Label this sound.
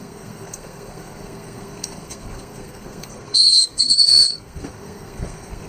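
toy whistle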